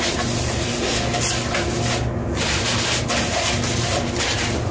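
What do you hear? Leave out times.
Paper towel tearing, crumpling and rubbing as it is wiped around inside the cast-iron cylinder bores of a small-block Chevy engine block, with scattered light knocks of handled parts.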